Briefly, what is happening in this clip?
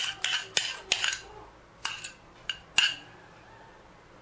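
Metal fork clinking against a small ceramic bowl while scooping out candied fruit cubes, a run of quick, light clinks in several bursts.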